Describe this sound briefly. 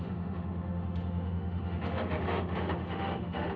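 Diesel-electric locomotive engine running with a steady low drone as the goods train rolls slowly.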